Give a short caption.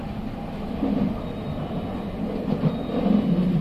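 Nankai electric commuter train running between stations, heard from inside the car: steady wheel-on-rail running noise and rumble.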